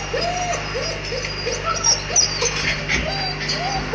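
White Swiss Shepherd dogs whimpering: a quick series of short whines, each rising and falling in pitch, about three a second, mixed with thin high squeaks.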